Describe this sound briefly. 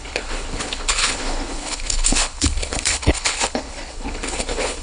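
Close-miked chewing and crunching of ice in the mouth: a steady crackle of small crunches with a few louder cracks.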